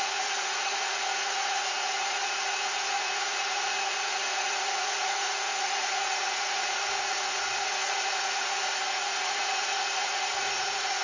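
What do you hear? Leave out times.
Spindle of a CNC-converted X2 mini mill running with a steady whine while a small end mill routes traces in a copper-clad PC board, over the hiss of a compressed-air water mist.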